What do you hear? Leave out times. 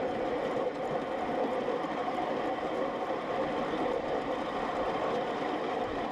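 Coal-fired 7.25-inch gauge miniature steam locomotive running along its track: a steady, continuous running noise of the engine and its wheels on the rails.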